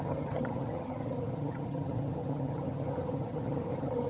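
Boat motor running steadily while trolling: a low, even hum with a steady higher tone over it. A single sharp click comes near the end.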